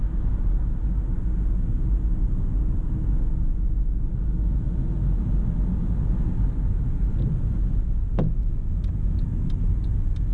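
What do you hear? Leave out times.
Steady low rumble of engine and road noise inside the cabin of a 2011 Mercedes-Benz C180 CGI (W204), with its 1.8 turbocharged petrol engine, driving on a wet road. Three sharp clicks stand out, spaced through it.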